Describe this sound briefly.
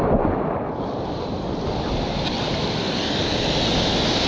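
Ocean surf washing continuously, with wind rushing over the microphone.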